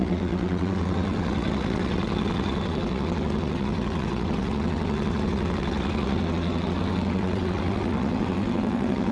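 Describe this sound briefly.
Victory V92C Deluxe motorcycle's V-twin engine running at a steady idle just after starting.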